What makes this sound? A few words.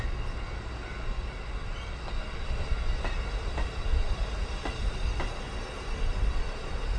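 train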